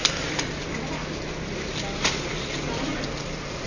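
Cut sugarcane being pulled out of its clump: sharp cracks of stalks and dry leaves, the loudest a quarter second in, another about half a second in, and a third a little past two seconds.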